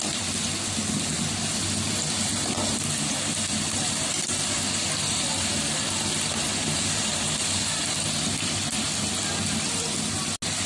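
Stuffed wheat-flour snack pockets deep-frying in hot oil, a steady sizzle, with a few light clicks as a perforated skimmer knocks against the pan while turning them.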